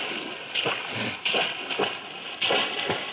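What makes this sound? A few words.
water splashing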